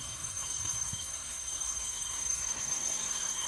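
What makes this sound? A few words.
RC helicopter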